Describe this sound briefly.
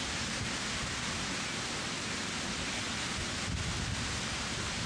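Steady rushing of river water.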